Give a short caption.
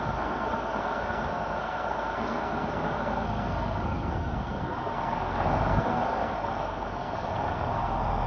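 Heavy grain truck's diesel engine running steadily while the raised grain box is let down on its hoist.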